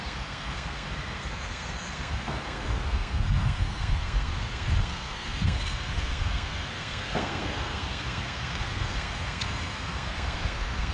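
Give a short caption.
Wind moving through trees: a steady rustle of leaves.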